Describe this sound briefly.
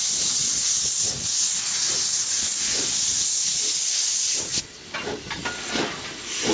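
Essex Terminal Railway No. 9, a 1923 Montreal Locomotive Works 0-6-0 steam switcher, passing close by with a loud, steady hiss of steam blowing from around its cylinders.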